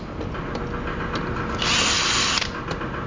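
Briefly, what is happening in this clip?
Cordless drill drilling into the underside of a car's front bumper in several runs.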